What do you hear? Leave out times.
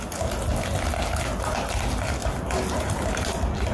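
Wire whisk beating oat-flour and egg batter in a glass bowl.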